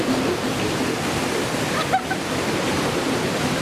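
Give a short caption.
Ocean surf breaking on a rocky shoreline: a steady, loud rush of wave noise.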